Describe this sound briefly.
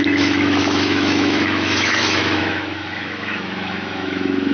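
A fish thrashing and splashing in a landing net at the lake surface as the net is drawn in and lifted out, with water splashing and dripping.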